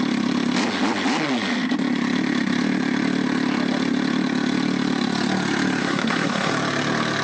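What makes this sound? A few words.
motorcycle engine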